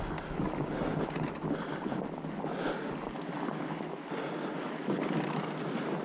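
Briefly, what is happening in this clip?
Mountain bike riding down a leaf-covered dirt singletrack: tyre noise on leaves and dirt, with frequent knocks and rattles from the bike over bumps and roots, and wind noise on the camera microphone.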